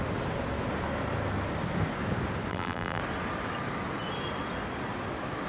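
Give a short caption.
Road traffic running steadily.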